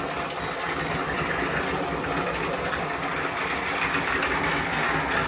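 Electric concrete mixer running steadily, its drum turning a wooden mandrel that winds rebar wire into spiral stirrups.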